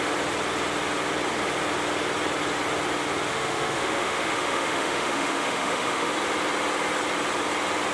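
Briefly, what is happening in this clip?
Richpeace 20-head flat embroidery machine stitching at 1200 RPM, all heads running together in a steady, even mechanical clatter and hum.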